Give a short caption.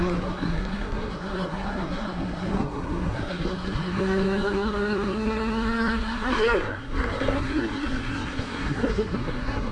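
2009 Kawasaki ZX-6R's inline-four engine pulling away from a stop.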